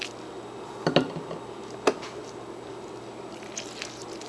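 Lime being squeezed by hand over fish in a pot: a few short, wet squelches and clicks spaced out over several seconds.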